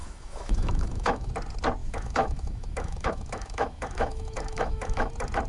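A run of irregular mechanical clicks and ticks, two or three a second, over a low rumble; a faint steady hum comes in about four seconds in.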